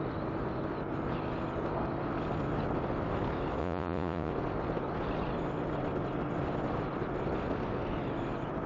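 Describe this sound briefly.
Triumph America's 865cc parallel-twin engine pulling away hard from a stop, its pitch rising through first gear.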